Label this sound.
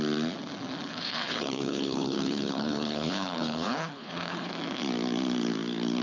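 fart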